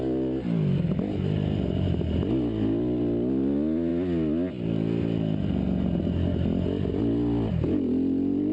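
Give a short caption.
Mini bike engine heard from on board while ridden hard, its pitch rising and falling again and again as the throttle is opened and shut.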